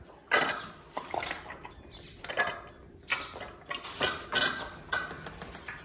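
Baby African elephant sucking and gulping milk formula from a large plastic bottle, with the bottle crackling: a run of short, irregular slurping and crinkling sounds, about two a second.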